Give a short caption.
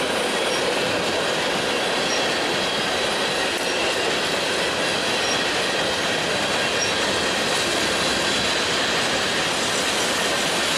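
Freight train cars rolling steadily past: the continuous noise of steel wheels on rail, with a thin high squeal from the wheels.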